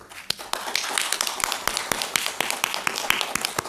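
Audience applauding: many sharp hand claps starting about half a second in and thinning out near the end.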